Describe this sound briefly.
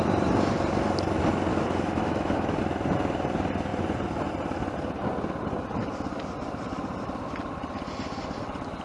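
Motorcycle engine running under way, with wind and road noise.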